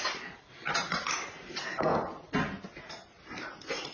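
Eating at the table: spoons clicking and scraping against a small bowl and a paper noodle cup, with mouth sounds of eating in between. There are about eight short, sharp clicks, irregularly spaced.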